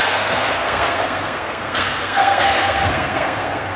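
Ice hockey play echoing in an indoor rink: several sharp knocks, typical of puck and sticks striking the boards and ice, over a steady rink hum.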